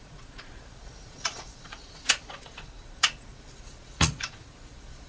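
Sharp metallic clicks, about one a second, from a spanner on the end of a BMW K1600's crankshaft as it is turned round by hand with the cam cover off. The loudest click comes about four seconds in, with a dull knock under it.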